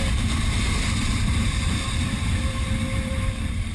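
Wind buffeting the microphone over waves breaking and washing against rocks: a steady, rumbling rush of surf and wind.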